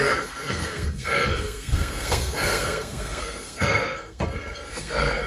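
A man breathing hard through his mouth in repeated gasps, about one a second, from the burn of a very hot chilli-sauced chicken wing.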